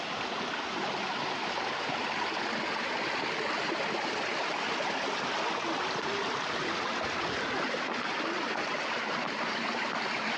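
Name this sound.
stream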